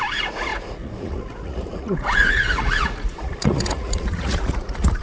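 Wind and water noise around a small fishing boat, with a few short high cries that rise and fall in pitch and some sharp knocks near the end.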